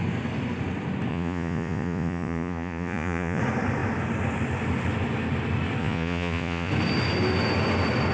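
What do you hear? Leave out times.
Steady din of cargo-handling machinery at work, cranes and engines running together.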